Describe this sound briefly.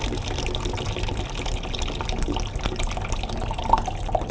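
Coolant flush water pouring in a steady thin stream from a motorcycle's water pump drain into a plastic drain pan, splashing into the liquid already in the pan. This is the draining stage of a cooling-system flush, the water still tinged green with old coolant.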